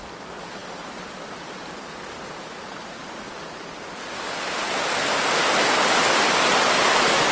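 Rushing water of a muddy river, with a small stream of runoff pouring in over the bank. The steady hiss of the water swells louder about three and a half seconds in and eases a little near the end.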